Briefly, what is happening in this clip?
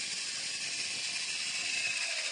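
A few clicks of tool handling.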